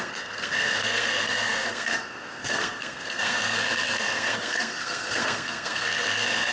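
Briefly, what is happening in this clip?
Computerized pattern sewing machine with two single-needle heads stitching a pattern into mattress side-panel fabric.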